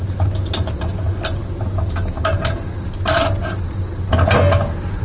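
Metal latch clamps on a dust collector's collection bucket being worked open by hand: scattered light clicks and taps, with two louder metallic clacks that ring briefly, about three and four and a half seconds in, over a steady low hum.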